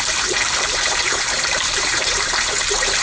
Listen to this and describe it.
Soundscapes > Nature
Collecting first rain water into buckets
Collecting water in buckets
field-recordings, water